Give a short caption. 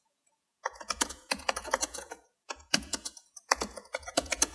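Typing on a keyboard.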